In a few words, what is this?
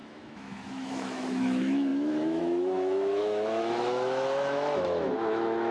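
sports car engine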